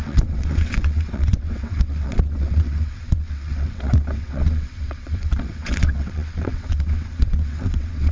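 Gusty wind buffeting the microphone of a camera riding on a windsurfer under way: a loud, constant low rumble, broken by frequent sharp knocks and splashes as the board runs over chop.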